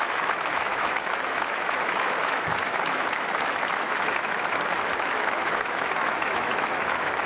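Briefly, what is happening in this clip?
Theatre audience applauding steadily, a dense, even clapping that holds at one level throughout.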